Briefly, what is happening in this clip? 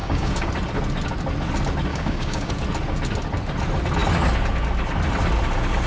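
Leyland PS1/1 bus's diesel engine running steadily at low speed while the bus is manoeuvred, heard from inside the cab.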